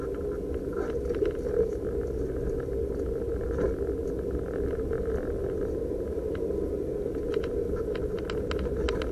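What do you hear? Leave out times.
Suzuki Jimny JB23W driving along, heard from inside the cabin.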